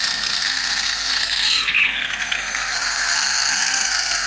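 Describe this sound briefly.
Frog screaming with its mouth wide open.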